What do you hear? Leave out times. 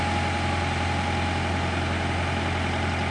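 Kubota tractor's diesel engine idling steadily, with a faint steady whine above the low hum.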